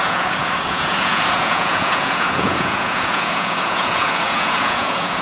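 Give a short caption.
John Deere 6250R tractor's six-cylinder diesel engine running steadily under load as it pulls a seven-furrow plough through the soil.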